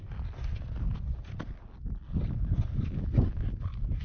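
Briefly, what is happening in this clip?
Gusting wind on the camera microphone, rising and falling, with footsteps crunching in snow and ski-pole plants as a skier hikes up a ridge on foot.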